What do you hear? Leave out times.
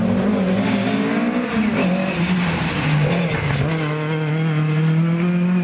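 Ford Escort BDA rally car's Cosworth BDA 16-valve four-cylinder engine revving hard. Its pitch climbs and falls again and again as it is driven flat out through the gears and lifts off for corners.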